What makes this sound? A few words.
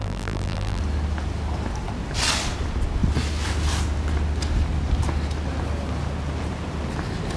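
footsteps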